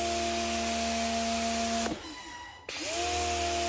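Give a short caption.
Pressure washer running, its jet hissing onto a concrete floor.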